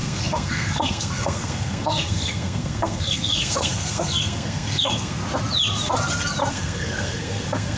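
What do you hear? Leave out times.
Chickens clucking.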